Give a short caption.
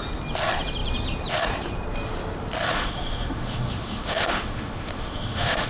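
Kitchen knife chopping fresh green herbs on a wooden cutting board.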